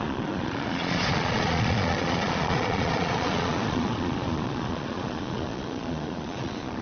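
Small ocean waves breaking and washing up a sandy beach, the wash swelling about half a second in and slowly easing off.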